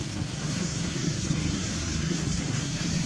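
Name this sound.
motor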